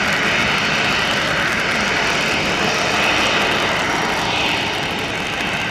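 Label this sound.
jet engine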